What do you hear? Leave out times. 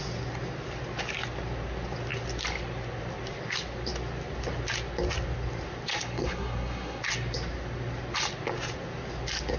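Hand-kneading a stiff glutinous rice flour dough in a stainless steel bowl with gloved hands: irregular soft squishes and sharp little clicks as the crumbly dough is pressed and worked together against the bowl, over a steady low hum.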